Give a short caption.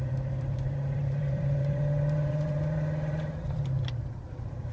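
2014 C7 Corvette's 6.2-litre LT1 V8, heard from inside the cabin, accelerating through the gears of its manual gearbox. The pitch climbs and drops at each upshift.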